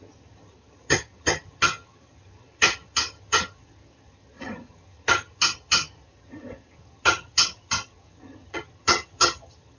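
Sharp clinks of something hard tapping on a sealed glass pickle jar, in quick runs of two or three.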